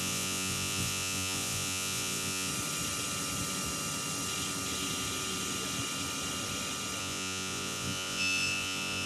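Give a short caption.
South Western Railway electric multiple unit standing at the platform.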